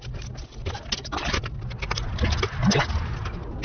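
Irregular small clicks and rattles of a plastic wiring-harness clip and its bracket being handled under a pickup's rear axle, as it is pushed and worked by hand to snap it back into place.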